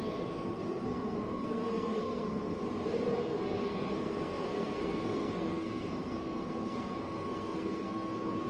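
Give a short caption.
Steady machine drone with a constant high whine, from a hydraulic hose skiving machine stripping the rubber cover off a hose end.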